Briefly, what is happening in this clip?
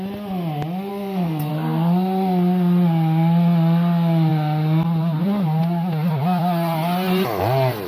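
Two-stroke gas chainsaw cutting into a big log.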